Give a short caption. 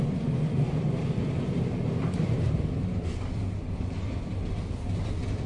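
Historic tram running along the street, heard from inside the car: a steady low rumble of wheels on rails and motors.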